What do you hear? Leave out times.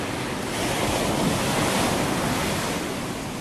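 Steady rushing noise like ocean surf, swelling and ebbing slowly.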